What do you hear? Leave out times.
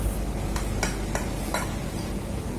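Metal utensil clinking against a dish.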